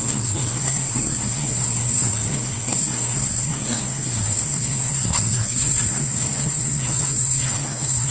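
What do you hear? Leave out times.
Insects buzzing in one steady, high-pitched drone, over a low rumble that fades a little.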